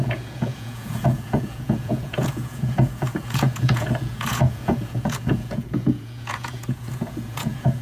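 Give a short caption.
Hand-cranked Brother Standard drum carder with fine carding cloth turning while it cards targhee wool and Angelina sparkle: a steady low hum of the turning drums with many irregular light clicks and crackles as the fiber catches on the wire teeth.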